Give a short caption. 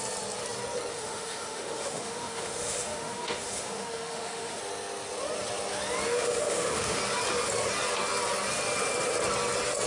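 Electric hand mixer running, its beaters whisking butter, icing sugar and cream cheese into butter icing in a stainless steel bowl.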